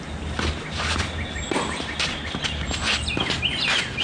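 Tennis rally on a clay court: one sharp racket-on-ball hit about one and a half seconds in, then a fainter hit from the far end of the court, with shoes scuffing on the clay between them. Birds chirp in the background.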